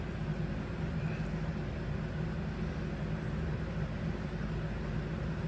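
Steady low hum over a faint even hiss: room tone, with no distinct sound events.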